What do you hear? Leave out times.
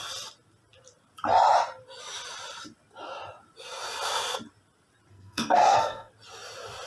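A man breathing hard through an open mouth to cool a chilli burn after eating very spicy noodles.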